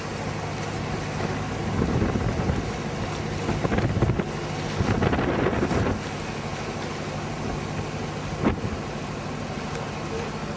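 A passenger ferry's engine running with a steady low hum, heard from on board, with wind gusting hard on the microphone for several seconds near the middle.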